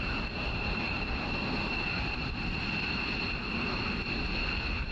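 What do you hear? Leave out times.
Twin jet engines of F-15J fighters running at low, taxi-level power: a steady whine with two high, unchanging tones over a constant rush of jet noise.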